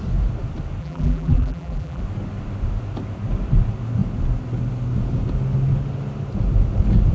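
Low road and engine rumble heard from inside a car as it speeds up on a snowy road, with a few short knocks over it; it grows louder near the end.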